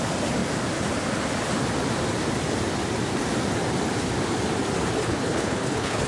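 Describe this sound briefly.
Rain-swollen mountain stream cascading over a rocky waterfall: a steady, loud rush of churning whitewater.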